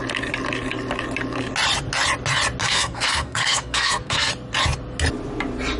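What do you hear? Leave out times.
Metal spoon stirring cornmeal and milk in a ceramic mug. It first clinks against the sides in quick light taps.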